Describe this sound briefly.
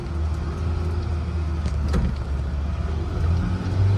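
Mahindra Thar's engine running steadily as the 4x4 drives a rough, muddy jungle dirt track, with a few short knocks and rattles from the vehicle jolting over the ruts.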